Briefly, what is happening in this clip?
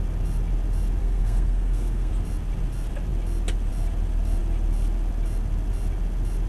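Lorry's diesel engine and road noise while driving.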